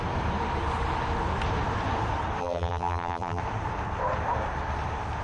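A dog barking a few short times, once about three seconds in and twice in quick succession a little past four seconds, over a steady low background rumble.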